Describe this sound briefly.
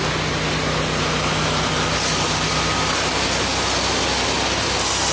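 Sawmill machinery, including a Wood-Mizer twin-blade edger, running steadily as boards are fed through: a constant engine drone with a wavering saw whine over it.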